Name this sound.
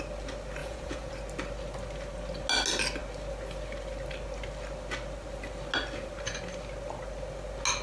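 spoon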